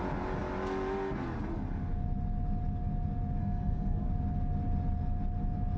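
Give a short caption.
Race car engine heard from inside the cockpit, revving up through the gears and dropping back at each shift and braking zone, lap after lap.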